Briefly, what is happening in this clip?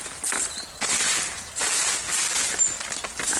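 Plastic harvest sheet rustling and crinkling under hands gathering fallen olives, in a run of short, uneven swells with a few small clicks.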